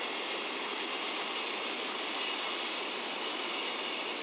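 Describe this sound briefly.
A long JR Freight container train rolling past at speed, its flat wagons' wheels running on the rails with a steady, even rumble and rattle.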